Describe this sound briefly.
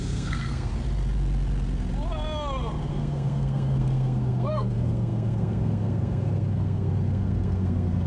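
Koenigsegg Regera's twin-turbo V8 heard from the open cockpit under hard acceleration.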